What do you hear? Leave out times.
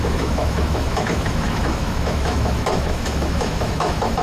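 Irregular light clicks and ticks of a screwdriver driving screws into a refrigerator water inlet valve's mounting bracket.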